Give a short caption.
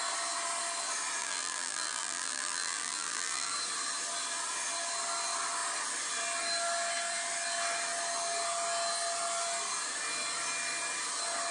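Paint spray gun spraying a cabinet: a steady airy hiss with a thin steady whine underneath, and a couple of faint knocks.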